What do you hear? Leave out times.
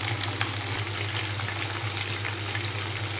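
Masala-coated prawns deep-frying in hot oil: a dense crackle and sizzle.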